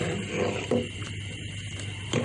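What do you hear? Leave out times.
Ladle stirring a hot milk-and-gelatin mixture in a metal pot.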